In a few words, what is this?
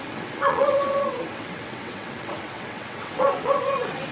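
dog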